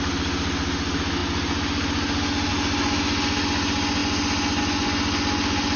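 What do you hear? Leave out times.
Large band saw running steadily while resawing a teak plank, a constant heavy machine drone.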